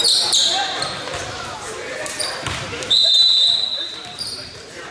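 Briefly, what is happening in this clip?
Basketball game in a large echoing gym: balls bouncing, sneakers squeaking and players and spectators shouting.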